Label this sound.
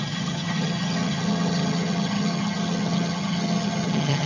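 car engine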